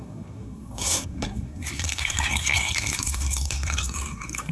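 Water being poured from a bottle into a plastic cup of instant coffee, a faint steady splashing and trickling for about two seconds in the second half, with one sharp click near the end.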